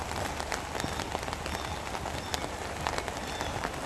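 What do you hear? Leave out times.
Steady rain falling, with many individual drops tapping close by.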